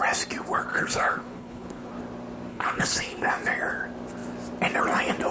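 A man whispering in three short phrases, over a steady low hum.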